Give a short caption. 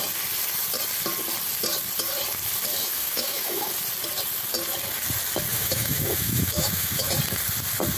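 Sliced onions sizzling in hot oil in a kadai, a steady hiss.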